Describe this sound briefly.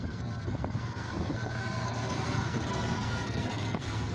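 A diesel-hauled train passing at speed.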